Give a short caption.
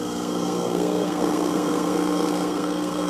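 Lelit Anna 2 espresso machine's vibratory pump humming steadily while it pushes water through the portafilter during a shot.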